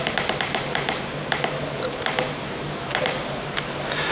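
Pushbuttons on a homemade Arduino scoreboard clicking as they are pressed again and again, each press adding one point to the score. A quick run of sharp clicks comes first, then a few slower pairs.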